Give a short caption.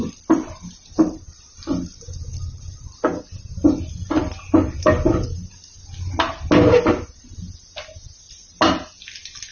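Flat spatula scraping and knocking irregularly against a nonstick frying pan as cashews are stirred in hot ghee, over a faint steady sizzle.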